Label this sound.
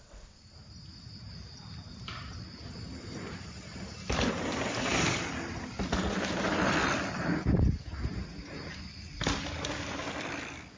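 bicycle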